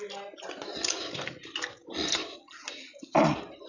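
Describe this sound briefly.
Close-up eating by hand: fingers squishing rice and fish curry together on a steel plate, with wet chewing and lip smacks, an irregular run of squishy clicks and smacks.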